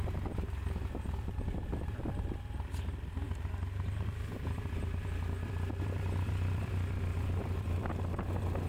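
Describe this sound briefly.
The engine of a moving road vehicle running steadily, heard from on board as an even low drone with road noise and a few light rattles.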